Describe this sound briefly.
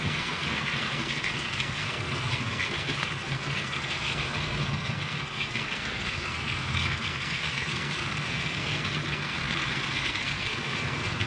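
Battery-powered 1975 LEGO 182 train running on its plastic track, heard from a camera riding on the train: a steady motor hum with the rattle of wheels on the rails.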